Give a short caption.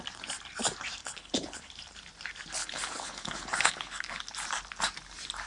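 A litter of weaning puppies eating soft mush from a shared feeding pan for the first time: a busy, irregular run of small lapping, smacking and chewing sounds.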